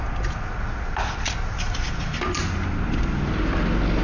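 Chunks of ginger dropped by hand into a glass blender jar of oil, vinegar and soy sauce, giving a handful of sharp clicks and knocks in the first few seconds, over a steady low rumble.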